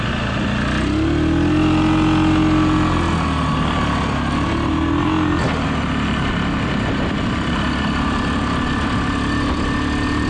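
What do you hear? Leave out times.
Suzuki KingQuad 750 ATV's single-cylinder engine running steadily while riding.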